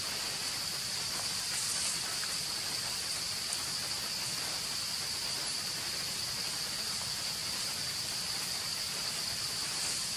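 Steady, unbroken high-pitched drone of insects singing, over a constant outdoor hiss.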